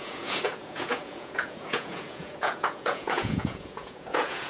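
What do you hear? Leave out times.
Plastic mop worked over a floor.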